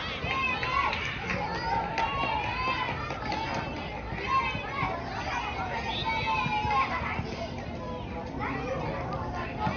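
Children's voices shouting and calling out, several at once, on an open football pitch.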